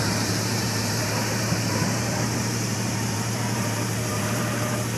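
British-built narrow-gauge steam locomotive standing in steam: a steady hiss with a low, steady hum beneath it.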